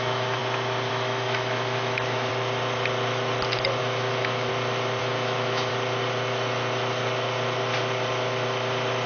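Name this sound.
machine hum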